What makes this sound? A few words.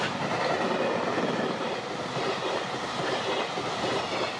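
freight train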